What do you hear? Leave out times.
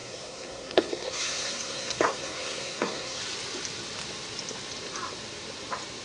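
Minced garlic sizzling in hot oil in a stainless-steel wok as it is stirred with a wooden spatula, with scattered sharp clicks.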